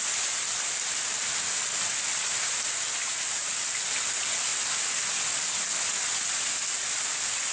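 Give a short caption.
Heavy rain falling steadily on a flooded yard, a continuous even hiss of drops hitting standing water.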